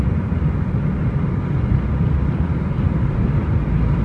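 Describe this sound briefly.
Steady low rumble of engine and road, heard from inside a car moving through city traffic.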